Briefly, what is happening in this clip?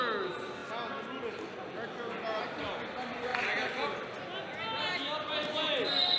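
Indistinct calling and chatter of coaches and spectators in a large school gym, with brief shrill whistle tones.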